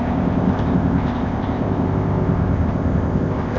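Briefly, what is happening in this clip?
Heavy-duty rotator tow truck's diesel engine idling steadily at close range.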